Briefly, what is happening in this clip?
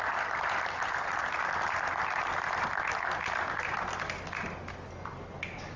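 Audience applauding.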